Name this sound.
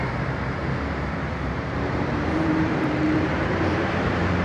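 station ambience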